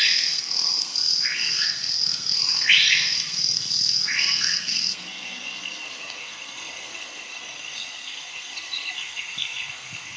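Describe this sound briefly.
Forest ambience of birds calling and insects.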